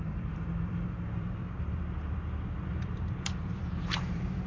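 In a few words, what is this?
motor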